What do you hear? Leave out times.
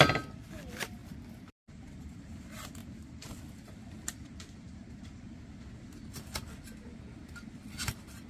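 Thin bamboo strips clicking and rustling as a basket is woven by hand, with a few sharp snaps.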